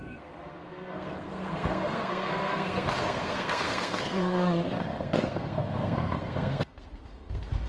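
Rally car engine revving hard through a loose dirt corner, its pitch climbing and falling through gear changes, over a hiss of thrown gravel. The sound drops away suddenly about seven seconds in, then engine noise builds again.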